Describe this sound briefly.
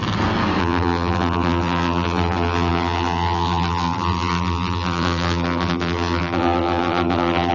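Racing motorcycles at high revs passing one after another on a circuit, each engine note rising and falling in pitch as a bike goes by, over a steady low rumble.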